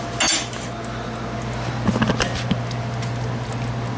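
Sharp metallic clink of a 1998 Honda Prelude's radiator cap coming off the filler neck about half a second in, then a few lighter clicks and knocks, over a steady low hum.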